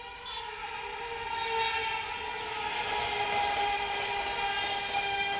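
Electric locomotive of an express train sounding a long, sustained multi-tone horn as it passes at speed, its pitch dropping slightly about two and a half seconds in, over the steady rush of the coaches going by.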